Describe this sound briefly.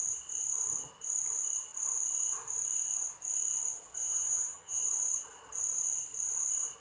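A cricket chirping steadily.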